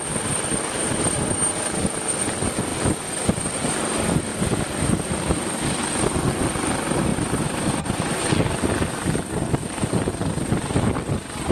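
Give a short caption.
AgustaWestland AW139 search-and-rescue helicopter hovering close by, its rotor chopping steadily over a steady high whine.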